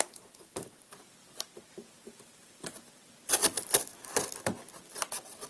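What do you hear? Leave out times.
Knife blade cutting and scraping along packing tape on a cardboard box.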